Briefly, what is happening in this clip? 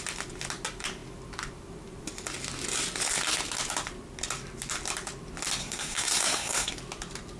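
Small clear plastic bags of diamond-painting drills crinkling as they are handled and turned in the hands, in irregular bursts with short pauses between.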